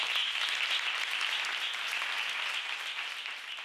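Applause from a room of people and panelists, a dense steady clapping that starts to taper off near the end.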